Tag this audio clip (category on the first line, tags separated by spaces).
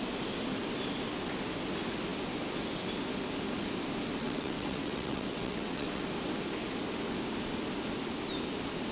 Soundscapes > Nature
phenological-recording raspberry-pi nature sound-installation modified-soundscape weather-data natural-soundscape Dendrophone alice-holt-forest artistic-intervention data-to-sound soundscape field-recording